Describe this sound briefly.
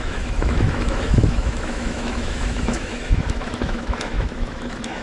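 Mountain bike riding a dirt trail: tyre noise with frequent knocks and rattles over bumps, and wind buffeting the microphone.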